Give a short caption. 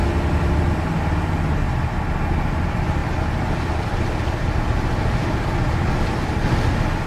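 1977 Chevy C10 pickup's engine pulling the truck up to highway speed while merging, heard from inside the cab.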